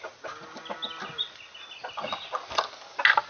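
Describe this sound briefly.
Chickens clucking softly in a run.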